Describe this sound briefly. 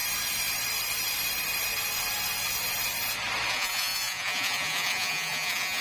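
Sawmill band saw running steadily and cutting through a squared meranti timber on the log carriage, a continuous mechanical whine over a low hum.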